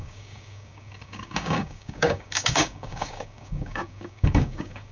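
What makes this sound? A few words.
cardboard box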